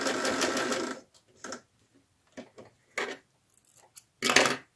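Domestic electric sewing machine stitching patchwork with a fast, even stitch rhythm, stopping about a second in. A few short rustles follow as the sewn fabric is handled, the loudest near the end.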